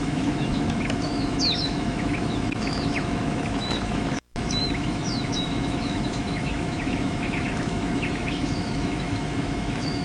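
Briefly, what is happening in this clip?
Birds chirping sporadically, short high calls, some sweeping downward, over a steady low hum.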